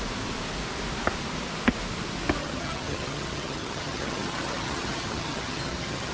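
Steady rushing of spring water. Three short taps come about half a second apart around one and a half seconds in.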